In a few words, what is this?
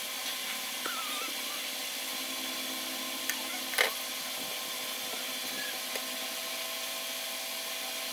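sewing machine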